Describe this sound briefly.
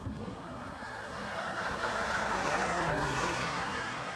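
A road vehicle passing by.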